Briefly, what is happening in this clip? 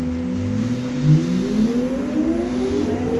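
Electric drive of a MAN Lion's Classic city bus converted from diesel, heard from inside.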